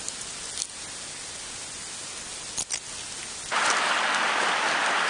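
Steady hiss of running water from a small spring-fed stream, stepping up louder and brighter about three and a half seconds in, with a couple of sharp clicks about two and a half seconds in.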